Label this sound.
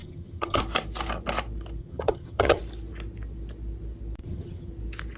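plastic bottle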